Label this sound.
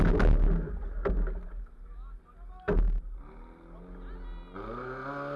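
fire pump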